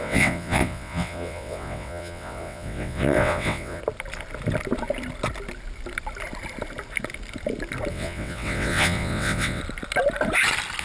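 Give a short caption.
Underwater sound through a camera's waterproof housing: a muffled wash of water with scattered sharp clicks and knocks.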